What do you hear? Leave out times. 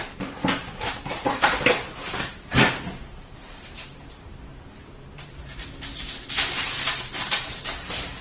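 Hands handling trading cards and packs on a glass counter: a run of light clicks and taps of card stock being sorted.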